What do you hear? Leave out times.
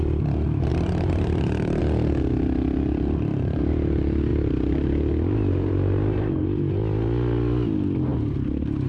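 Kawasaki KLX pit bike's small four-stroke single-cylinder engine running on the trail, heard from on the bike, its pitch rising and falling over and over as the throttle is opened and closed through the turns.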